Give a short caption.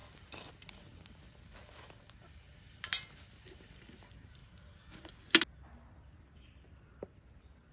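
Metal kettle and white china teapot clinking as they are handled.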